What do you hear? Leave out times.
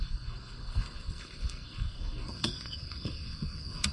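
Open-water ambience on a bass boat.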